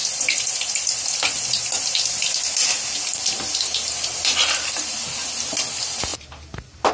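Soya chunks sizzling as they shallow-fry in hot oil in a kadhai, with sharp clicks of a metal ladle against the pan as they are lifted out, the loudest about two and a half seconds in. The sizzling drops away about six seconds in.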